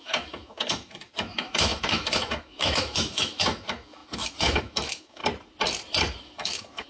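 Irregular metallic clicks and clunks from hands working the ATV's front strut and steering knuckle, metal parts knocking against each other.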